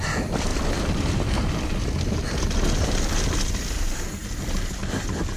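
Steady wind rush buffeting the camera microphone, mixed with the rumble of mountain-bike tyres rolling fast over a dirt trail.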